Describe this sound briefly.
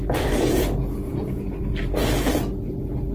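Instant noodles being slurped from a bowl of soup.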